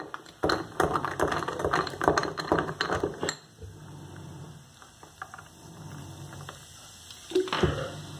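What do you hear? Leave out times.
Metal spoon stirring ice cubes and soda in a tall glass: rapid clinking and rattling of spoon against glass and ice.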